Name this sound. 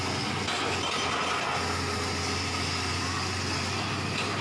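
excavator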